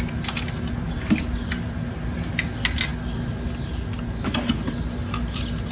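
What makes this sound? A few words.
hand tools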